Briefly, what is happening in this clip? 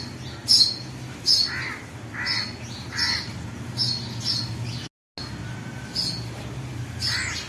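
Birds chirping.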